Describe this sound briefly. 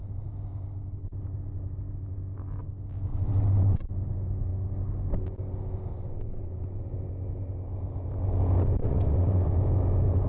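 Snowmobile engine running while under way, a low rumble with steady engine tones.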